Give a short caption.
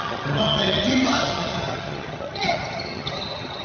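A basketball bouncing and thudding on a hardwood court during play, with voices shouting over it in bursts, all echoing in a large gym hall.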